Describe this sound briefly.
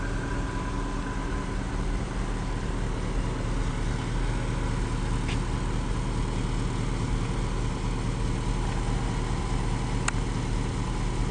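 1972 Ford LTD's 351 Windsor V8 idling steadily.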